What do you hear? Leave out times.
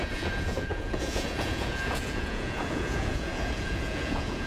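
Freight cars, tank cars and autoracks, rolling past at close range: steel wheels rumbling on the rail with frequent clicks over the joints and a thin steady whine.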